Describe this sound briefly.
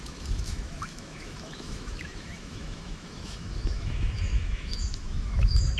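Songbirds singing from the riverbank vegetation.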